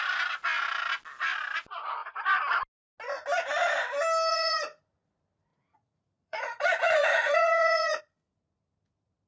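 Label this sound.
rooster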